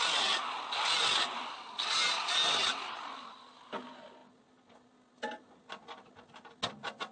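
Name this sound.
angle grinder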